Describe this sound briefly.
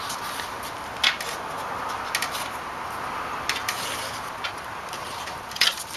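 Thin aluminium flashing and a cardboard template being handled.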